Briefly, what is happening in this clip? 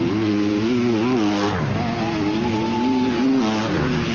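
Dirt bike engines revving up and down unevenly, with pitch rising and falling as the bikes fight through deep mud ruts.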